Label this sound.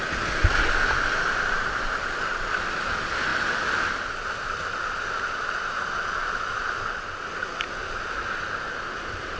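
river rapids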